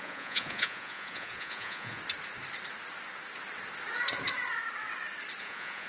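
Young white-rumped shamas (murai batu) in a cage: a scatter of short, sharp clicks and ticks, some in quick runs of several a second, with a brief warbled sound about three and a half seconds in.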